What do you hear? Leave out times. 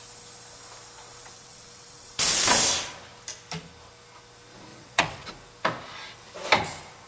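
US Concepts CRD-300 automatic handrail drilling machine cycling its pneumatics over a steady faint hum.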